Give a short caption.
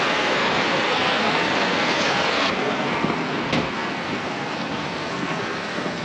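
Steady rushing of a stream.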